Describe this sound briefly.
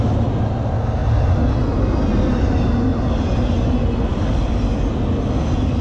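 Freight train's autorack cars rolling past at close range, making a steady, loud noise of steel wheels on the rails.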